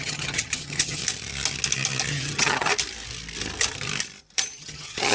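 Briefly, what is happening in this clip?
Beyblade spinning tops whirring on a plastic stadium floor, with many quick clacks as they strike each other and the stadium wall.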